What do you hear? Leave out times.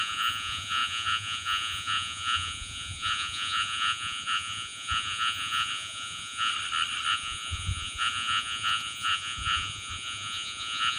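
A chorus of frogs calling without pause, many rapid pulsed croaks overlapping, over a steady high-pitched buzz.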